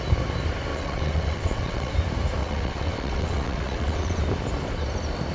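Car driving along a rough, narrow country road, heard from inside the cabin: a steady low rumble of engine and tyres.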